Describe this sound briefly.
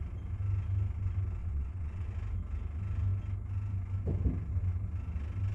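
Steady low rumble and hum of a 1972 Wertheim (Schindler) traction elevator, modernized by ThyssenKrupp, heard from inside the car as it travels upward.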